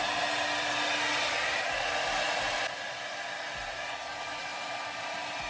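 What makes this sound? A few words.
hair dryer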